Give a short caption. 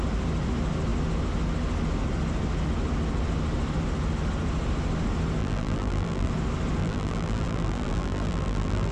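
Helicopter in steady flight: its engine and rotor make a constant loud drone, with a steady low hum under a broad rushing noise.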